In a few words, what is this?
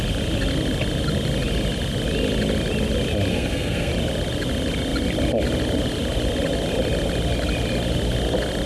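river current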